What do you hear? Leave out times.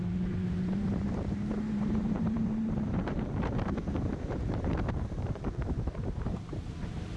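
Yamaha outboard engine of a center console boat running under way.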